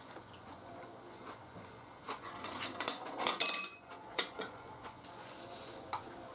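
Chopsticks clicking and scraping against a ceramic rice bowl and plate during a meal, busiest about two to three and a half seconds in, with a short ringing clink and then one sharp click soon after. A low steady hum runs underneath.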